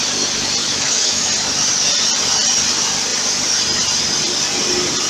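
High-pressure spray lance washing down a stainless-steel machine, a steady loud hiss of water jetting onto the metal.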